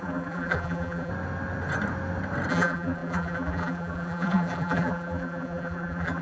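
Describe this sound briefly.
Komatsu PC200 crawler excavator's diesel engine running steadily under work.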